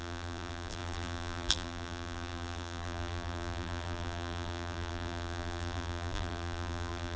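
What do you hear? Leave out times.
A few sharp, isolated computer mouse clicks over a steady low hum, with about three clear clicks spread across the stretch.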